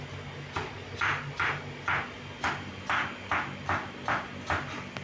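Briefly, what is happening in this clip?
Kitchen knife chopping green capsicum on a plastic cutting board.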